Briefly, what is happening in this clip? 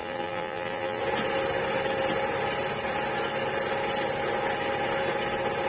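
VCR loading a VHS tape.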